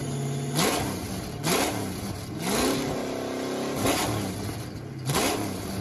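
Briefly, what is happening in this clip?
Fox-body Mustang engine running with the mufflers off, its exhaust open at the pipes. It idles, is revved in a quick series of about eight blips.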